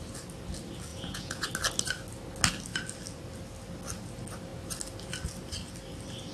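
Plastic fork scraping and clicking against a small ceramic bowl while stirring damp chickpea flour paste. Faint scattered clicks and scrapes, the sharpest about two and a half seconds in.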